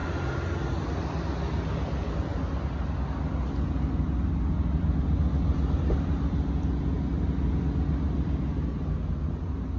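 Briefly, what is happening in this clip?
Supercharged 5.0-litre V8 of a Shelby Super Snake F-150 idling steadily under the open hood.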